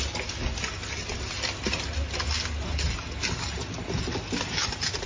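Hand working wet masala paste into fish pieces in a steel pot: soft squelching with scattered small clicks against the metal. A steady low hum runs underneath.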